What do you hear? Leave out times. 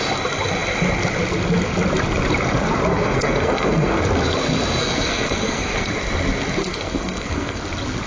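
Scuba diver breathing through a regulator underwater.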